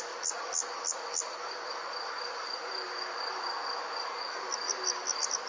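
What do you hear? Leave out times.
Summer night insects.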